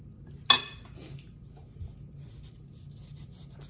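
A metal fork set down with one sharp clink against a plate about half a second in, followed by a smaller tick, then faint rubbing of a napkin as fingers are wiped.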